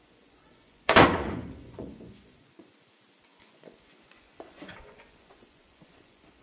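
A classroom door slams shut once, about a second in, with a ringing tail. Soft rustling and light footsteps follow.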